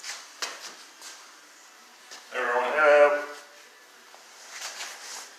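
A person's voice briefly, about halfway through, in a small room; otherwise a low quiet background with a few faint clicks.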